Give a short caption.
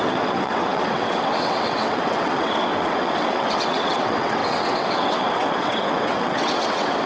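Insects chirping: a steady high-pitched drone with shorter chirps coming and going throughout, over a steady hiss of background noise.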